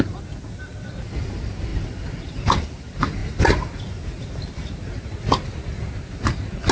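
Tennis ball being struck by rackets and bouncing on a hard court during a rally: a series of sharp, separate pocks, the loudest about three and a half seconds in.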